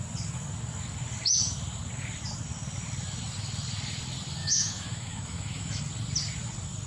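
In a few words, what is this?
bird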